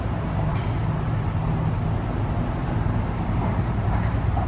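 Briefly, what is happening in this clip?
Steady running noise inside an MTR East Rail Line R-Train carriage, the rumble of the train's wheels on the track with motor hum.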